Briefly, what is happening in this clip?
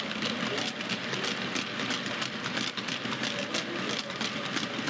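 7mm-scale model train: a diesel locomotive hauling a long rake of hopper wagons, the wheels clicking rapidly over the rail joints over a steady rolling rumble.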